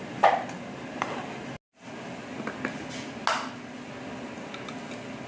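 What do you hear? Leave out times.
Kitchenware clatter: a knife scraping and knocking on a plastic cutting board and a ceramic dish.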